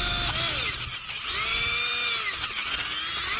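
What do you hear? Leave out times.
Electric drill with a 7/32-inch bit drilling out an exhaust hole in a TH400 transmission valve body for a shift-kit mod. The motor whines in two runs, each spinning up and winding down.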